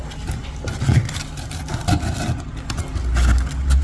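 Light scraping and small taps of a folded cardboard wick rubbing against the inside of a tin can as it is pushed in, over a steady low rumble that swells near the end.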